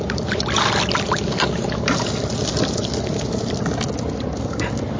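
Water splashing and trickling with scattered knocks and clicks as a gillnet is handled from a small fishing boat, over steady low noise; a louder splash comes about a second in.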